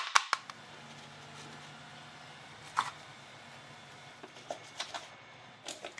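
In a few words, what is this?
air filter housing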